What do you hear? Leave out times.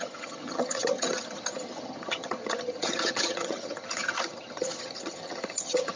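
Handling of a cardboard shoebox: scrapes and clicks of the cardboard.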